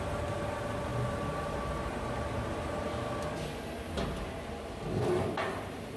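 Tekcel CNC router running an automatic tool change. Its drive motors give a steady two-tone whine that stops about three seconds in; sharp clicks and a thump follow as the tool-rack cover swings up.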